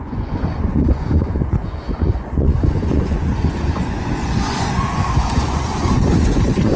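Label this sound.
wind, van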